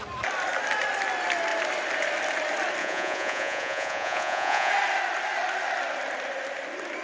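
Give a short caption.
Stadium crowd of football fans singing and cheering together, celebrating a goal.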